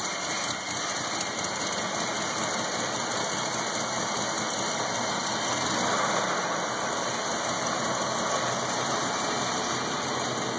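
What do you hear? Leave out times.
Volvo 245 engine running with the hood open during a Seafoam intake-cleaning treatment, a steady churning run, like a big old washing machine.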